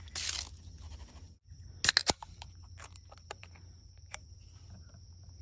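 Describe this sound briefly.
Handling an aluminium beer can.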